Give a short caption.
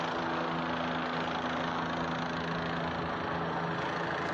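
Police helicopter hovering overhead, its rotor and engine making a steady drone with a low, even hum.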